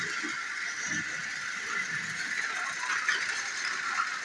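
Two battery-powered toy train engines running on plastic track, a steady high whir of their small motors and wheels.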